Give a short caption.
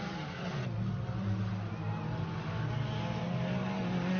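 Engines of several small crash-race cars of up to 1500 cc running hard and revving as they race around a dirt track.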